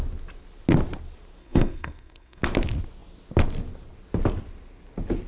Sound effects > Human sounds and actions
Work boots on wood floor
Walking away from and towards the mic wearing heavy steel-toes workboots on a wooden floor. Recorded with a Zoom F3 Field Recorder.
walking, floor, workboots, boots, wood, steps, footsteps